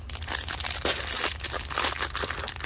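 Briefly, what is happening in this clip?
Plastic bags crinkling and rustling as a bundle of small zip-lock baggies of diamond painting drills is handled, in dense, irregular crackles.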